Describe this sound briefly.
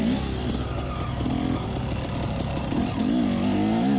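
Dirt bike engine revving up and down repeatedly as the bike pulls up a climb.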